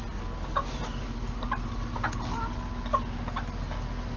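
Chickens clucking softly: a handful of short, scattered calls over a faint steady hum.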